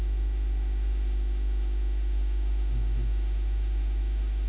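Steady electrical mains hum on the recording: a constant low hum with fainter steady tones above it, and no other activity.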